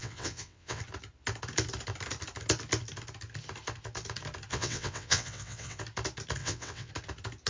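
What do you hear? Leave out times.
Fast typing on a computer keyboard.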